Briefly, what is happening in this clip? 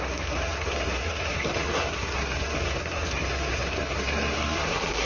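1953 Willys pickup's engine idling steadily.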